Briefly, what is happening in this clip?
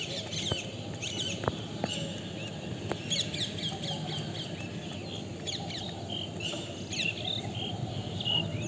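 Small birds chirping and twittering over steady outdoor background noise, with a faint low hum that comes and goes.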